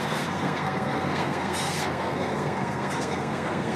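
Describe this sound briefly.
Miniature ride-on train running steadily along its track, heard from one of its cars: a constant engine hum with the rattle and scattered clicks of small wheels on the rails.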